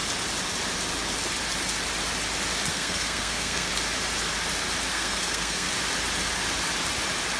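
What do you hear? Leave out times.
Steady heavy rain falling on a paved street and garden foliage, an even hiss.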